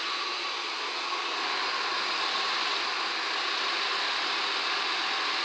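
Handheld hair dryer running steadily, blowing air at a spinning fidget spinner; the noise grows slightly louder about a second in.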